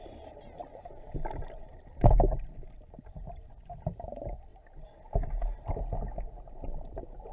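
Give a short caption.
Muffled underwater bubbling and gurgling as heard by a dive camera in its housing, typical of a scuba diver's exhaled bubbles. Irregular louder bursts and knocks break through.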